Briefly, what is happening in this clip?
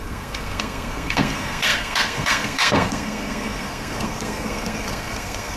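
N gauge model diesel railcar running along the track.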